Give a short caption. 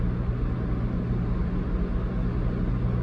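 Steady low hum under a faint hiss, with no distinct events: room tone.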